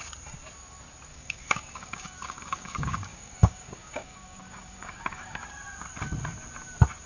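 Scattered clicks and knocks of a diesel fuel filter bowl and hand primer pump housing being handled and fitted together by hand, the sharpest knocks about one and a half, three and a half and seven seconds in.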